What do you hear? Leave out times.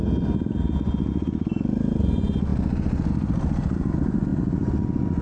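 Motorcycle engine running on the move.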